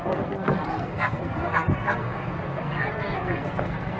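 A dog yapping, several short sharp barks in quick succession in the first half, over the murmur of spectators' chatter.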